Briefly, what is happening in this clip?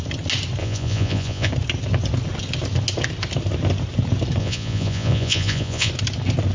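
Logs burning in a wood fire, crackling.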